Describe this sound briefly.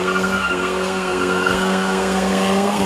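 1990 Honda Civic EF sedan driving up and passing close by.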